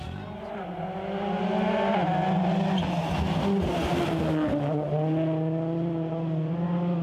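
Ford Fiesta RS WRC rally car's turbocharged four-cylinder engine at high revs, its note dropping at gear changes about two and about five seconds in, then holding steady, over the hiss of tyres on wet tarmac.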